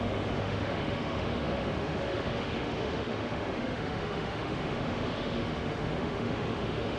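Jet airliner engine noise: a steady rush with faint steady tones over it, holding level throughout.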